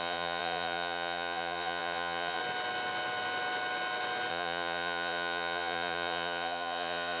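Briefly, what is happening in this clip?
Helicopter in flight heard from inside the cabin: a steady rush of rotor and engine noise with a steady whine of several high tones over it.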